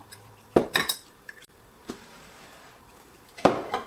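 Clinks and knocks of kitchenware as a plastic strainer and a small glass jar are handled, while rinsed water-kefir grains are moved into the jar. The knocks come in two quick clusters, about half a second in and again near the end.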